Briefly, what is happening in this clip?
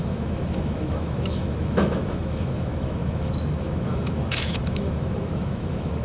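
Fujifilm X100V camera clicking as photos are taken.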